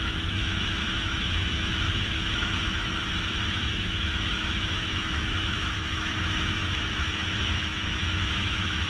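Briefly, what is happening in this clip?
Motorcycle cruising at steady road speed: wind rushing over the microphone, with a steady engine drone underneath.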